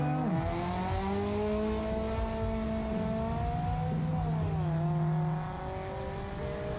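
Drag race car engine accelerating hard away from the start, its pitch climbing steadily, dropping at a gear change about five seconds in, then climbing again.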